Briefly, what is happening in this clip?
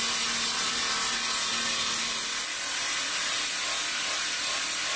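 Marble baluster-shaping machine at work: water-cooled circular blades grinding into the turning stone, a steady hissing grind.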